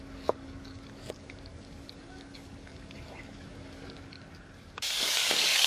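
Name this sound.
wok frying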